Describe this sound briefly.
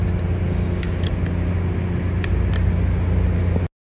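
A steady low mechanical hum with a few light metallic clicks, as a ring spanner works the brush cutter's handlebar clamp bolt.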